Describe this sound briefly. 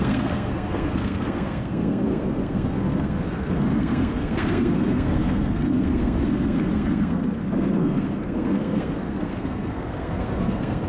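S&S El Loco steel roller coaster train running along its track, heard from the front seat as a steady rumble and clatter of wheels on steel rail.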